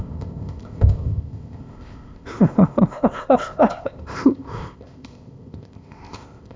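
Burning kerosene in a tin-can rocket stove dies down from a flare-up, with a fading rush of flame. A dull thump comes about half a second in. Then a man laughs in a quick run of bursts for about two seconds.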